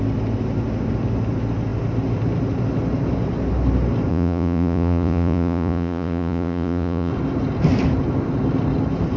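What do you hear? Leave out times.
Car cabin noise from a car driving on wet roads: a steady low engine and tyre rumble.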